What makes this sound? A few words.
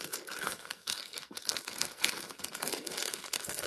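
rustling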